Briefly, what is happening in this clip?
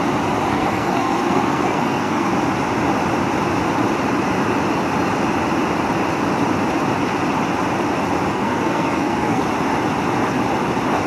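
Steady rain falling, an even hiss that holds unbroken throughout.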